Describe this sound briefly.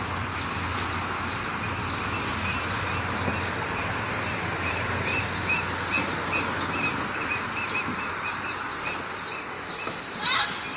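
White domestic waterfowl calling.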